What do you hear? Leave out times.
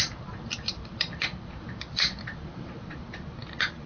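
Flush cutters snipping parts off a plastic model-kit sprue.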